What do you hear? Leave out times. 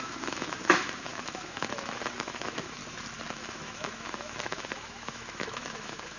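Steady rain falling, a dense patter of small drops.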